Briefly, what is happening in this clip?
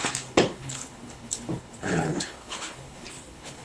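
A plastic cup of ice is set down on a tray with a couple of knocks and clinks.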